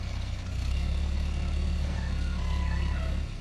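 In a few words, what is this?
crane engine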